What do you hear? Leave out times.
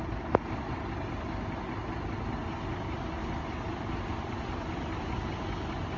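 Fire engine siren wailing with one slow fall and rise in pitch.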